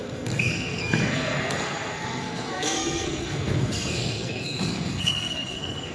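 A futsal ball thudding off feet and the hardwood floor, with sneakers squeaking and scattered voices calling out, all echoing in a large gym.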